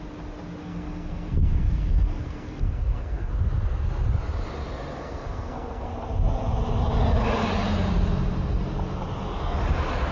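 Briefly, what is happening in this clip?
Wind buffeting the microphone in gusts.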